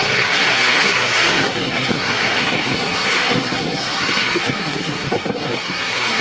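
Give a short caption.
Airliner engines running steadily.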